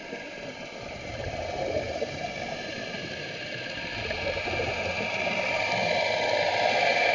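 Motorboat engine and propeller heard underwater: a steady droning whine that grows louder as the boat approaches overhead, then cuts off suddenly near the end.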